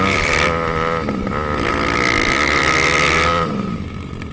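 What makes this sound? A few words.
motorcycle engine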